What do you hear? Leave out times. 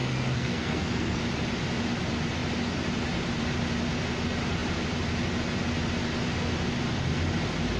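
Inside a 2007 New Flyer D40LFR diesel city bus under way: a steady drone of the engine and road noise fills the passenger cabin, with a constant low hum throughout.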